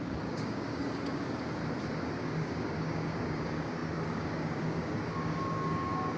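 Steady mechanical rumble with a low hum that comes in about two seconds in, and a single thump just after the start.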